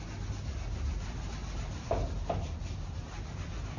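A board eraser rubbing across a whiteboard in wiping strokes, wiping writing off. Two short knocks come about halfway through, half a second apart.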